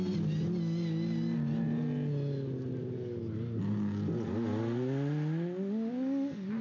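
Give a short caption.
Peugeot 306 Maxi kit car's high-revving 2.0-litre four-cylinder engine (PSA XU10J4RS) driven hard. Its pitch climbs steeply under acceleration, drops suddenly on quick sequential gearshifts and lifts.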